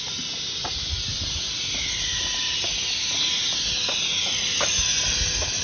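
Heritage S set double-deck electric train departing, a rising hiss as the carriages move past that peaks about four and a half seconds in and then eases, with a few scattered short clicks.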